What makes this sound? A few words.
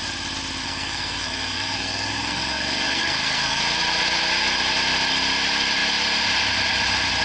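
motorcycle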